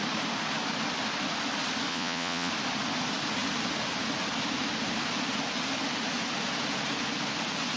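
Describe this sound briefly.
Ocean surf breaking and washing in over the shallows: a steady, even rush of water with no single breaker standing out.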